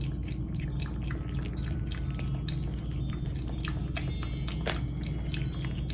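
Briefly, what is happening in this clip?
A tabby kitten chewing cooked shrimp from a plate: faint, irregular wet clicks of eating.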